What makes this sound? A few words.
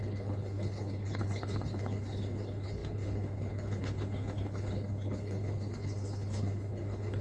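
songbird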